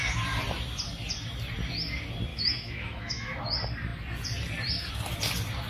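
A bird chirping over and over, short high calls about two to three a second, over a steady low background rumble.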